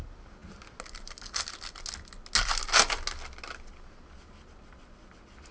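Hands tearing open a trading-card pack wrapper, with crinkling of the wrapper and a louder rip about two and a half seconds in.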